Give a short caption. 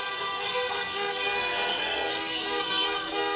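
Many car horns honking together in long, overlapping blasts from a line of cars: celebratory honking.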